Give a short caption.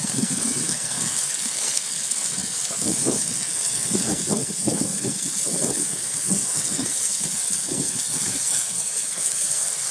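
Tomato sauce sizzling in a frying pan over a campfire, a steady hiss throughout.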